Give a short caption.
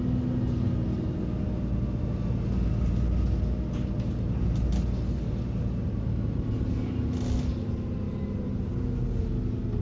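Diesel bus with a ZF automatic gearbox running on the road, heard on board.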